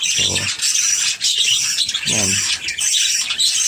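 Pet parakeets (budgies) chattering continuously, a busy run of high warbles, chirps and squawks.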